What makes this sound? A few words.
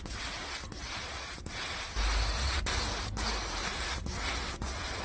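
airbrush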